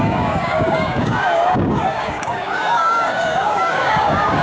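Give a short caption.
Track-meet spectators shouting and cheering runners on, many voices overlapping at once.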